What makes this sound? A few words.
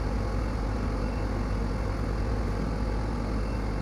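vehicle horn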